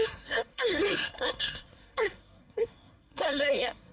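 A woman crying out in anguish, a series of short wailing, sobbing cries broken by pauses, the longest one near the end.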